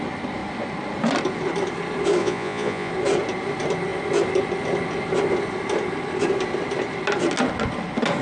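Rotary tablet press running: a steady machine hum with a light click about once a second, and a few sharper knocks near the end.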